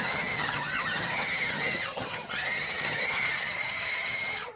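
Battery-powered children's ride-on jeep driving, its electric drive motors and plastic gearbox whining steadily with the pitch wavering a little. The whine cuts off near the end.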